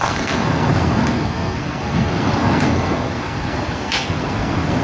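Hand roller pressed over adhesive-backed foam deck pad, with several sharp clicks and taps as the roller and sheet are handled, over a steady hiss.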